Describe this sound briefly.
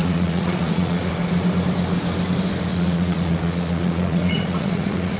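Steady low mechanical drone, an engine-like hum that holds even throughout.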